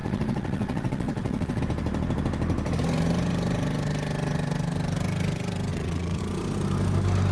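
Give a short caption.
Suzuki GSX1300R Hayabusa's inline-four engine through a WR'S titanium slip-on muffler.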